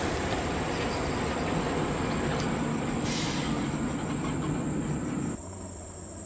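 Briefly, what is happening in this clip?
Heavy Volvo truck driving past on a gravel road.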